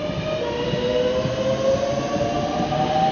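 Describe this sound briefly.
Southeastern Electrostar electric multiple unit pulling away from the platform, its traction motors whining and rising in pitch as it accelerates, with the rumble of wheels on rail.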